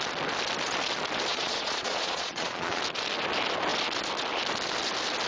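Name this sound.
wind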